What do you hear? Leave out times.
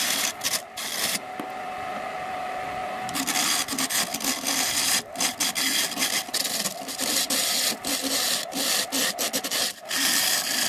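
Wood lathe motor running with a steady hum while a hand-held turning tool cuts the inside of a spinning segmented bowl of sonokeling rosewood and petai jawa wood, a loud scraping hiss.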